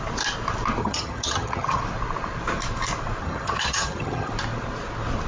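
Small screwdriver tip clicking and scraping against the plastic housing of a Dyson V10 handle as its clips are pressed and pried, a scatter of light ticks with a few sharper clicks.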